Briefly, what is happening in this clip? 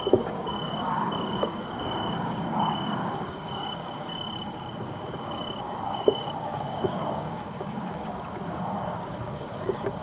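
Crickets singing at night in two pitches. The higher one chirps in a rapid, even pulse. The lower one trills steadily.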